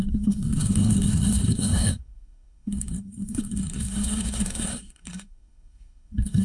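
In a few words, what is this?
toilet brush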